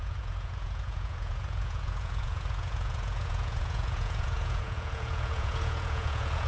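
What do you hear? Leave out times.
Vintage tractor engines running as a convoy approaches along the road: a steady low engine rumble that grows gradually louder as the tractors draw near.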